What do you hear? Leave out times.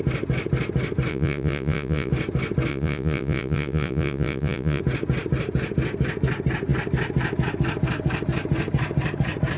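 Krimo single-cylinder 21.9-litre hot-bulb oil engine running steadily at its working speed of around 315 rpm: a fast, even, clattering beat.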